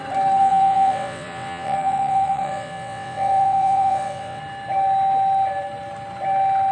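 Railway level-crossing warning alarm sounding a repeating two-tone hi-lo signal, a louder high tone alternating with a softer lower one about every three quarters of a second, warning that a train is approaching.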